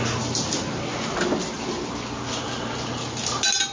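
Light clinks of a metal fork and dishes, with a short cluster of sharp clinks near the end as the fork and meat meet the glass bowl and wire rack of a Flavor Wave countertop oven.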